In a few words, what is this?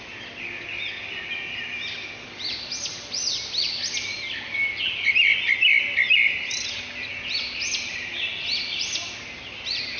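bird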